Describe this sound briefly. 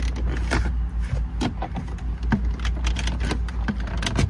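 Plastic pry tool working along a BMW F32 dashboard trim strip: irregular clicks and small snaps as the trim is levered away from its clips.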